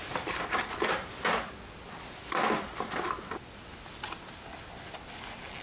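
Handling noise of a compact film camera and a film box being taken from a shelf and picked up: soft rustles and a few light clicks and knocks, with one sharp knock about two and a half seconds in.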